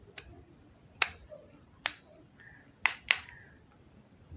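Plastic back cover of a Symphony D40 feature phone being pressed shut, its clips snapping into place with several sharp clicks, the last two close together about three seconds in.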